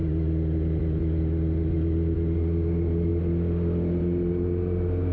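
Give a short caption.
Kawasaki Z900's inline-four engine running steadily while the motorcycle rides along at low town speed.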